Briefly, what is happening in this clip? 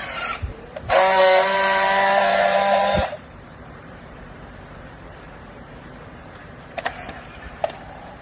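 Battery-powered handheld strapping tool on a plastic bale strap: two short motor whines rising in pitch as it tensions the strap.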